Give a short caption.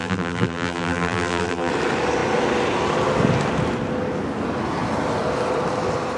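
Wind rumbling on the microphone over a steady wash of surf.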